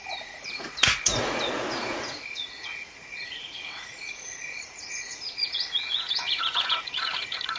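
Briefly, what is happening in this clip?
Highland forest ambience.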